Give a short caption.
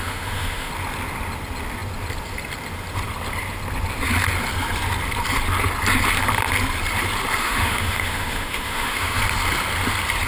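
Sea kayak paddling: water slapping and splashing against the hull and paddle, with a few sharp splashes.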